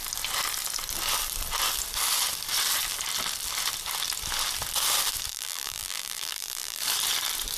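Chicken pieces sizzling in oil in a non-stick frying pan as their juices cook off, with frequent light scrapes and clicks of a spatula stirring them against the pan.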